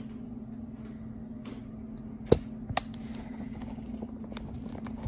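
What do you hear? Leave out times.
Handling noise: scattered clicks and knocks from hands on the phone and the air fryer's packaging, over a steady low hum.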